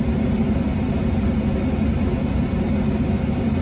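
Vehicle engine idling: a steady low rumble, heard from inside the cab.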